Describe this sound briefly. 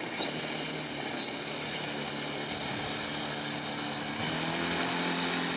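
Homemade aerosled's propeller drive running, its pitch rising and falling several times as the sled speeds up and turns on the ice.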